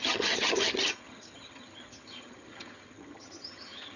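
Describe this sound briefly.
Hand pruning saw cutting through the woody root stock of an anting putri (Wrightia religiosa) in quick back-and-forth strokes.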